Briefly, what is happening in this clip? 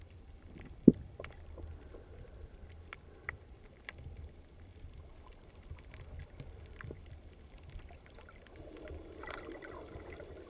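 Underwater sound heard through a GoPro's sealed housing: a muffled low rumble of moving water, with scattered sharp clicks and crackles throughout.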